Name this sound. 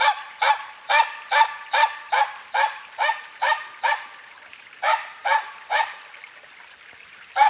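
dog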